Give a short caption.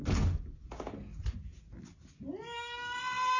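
A door latch clunks sharply as a brass doorknob is turned.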